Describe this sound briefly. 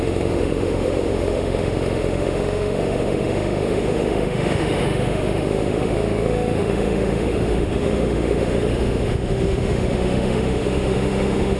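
Go-kart engine running under way, heard from the driver's seat, its pitch rising and falling as the throttle opens and closes through the corners, over a steady rush of noise.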